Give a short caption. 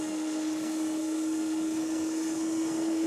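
Boeing 787 jet engines running, growing steadily louder.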